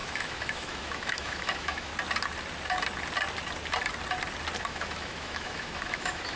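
Light rain falling on a tiled roof: irregular drops ticking and dripping, some with a brief ringing pitch, over a steady patter.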